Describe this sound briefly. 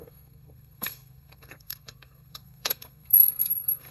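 Steel chain on a Texas Fence Fixer clinking and rattling in scattered sharp clicks as the tool's arms are drawn together and the chain is hooked to hold the barbed wire tensioned. A faint low hum runs underneath.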